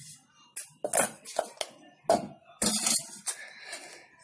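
Stainless-steel bowl, spoon and strainer clinking and knocking together as syrup-coated shakkar pare are spooned out into the strainer to drain: a string of irregular sharp clinks, loudest about a second in and just after two seconds.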